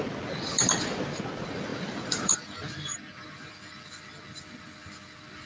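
Two short, sharp clicks, about one second and two seconds in, over faint background hiss. The hiss cuts off just after the second click, leaving near silence.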